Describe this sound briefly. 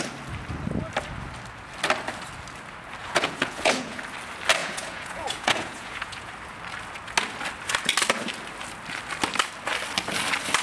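Rattan swords striking wooden shields and armour in armoured sword-and-shield combat: irregular sharp knocks.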